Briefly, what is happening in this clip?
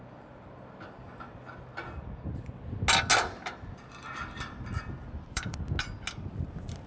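Steel clinks and clanks as the cap of an AugerVac grain vac's cyclone receiver is unlatched and lifted off.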